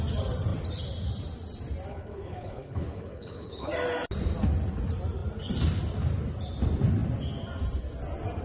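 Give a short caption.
Game sounds of live basketball play in a large gym: a ball bouncing on the hardwood floor, repeated short high-pitched squeaks of sneakers on the court, and players' voices calling out.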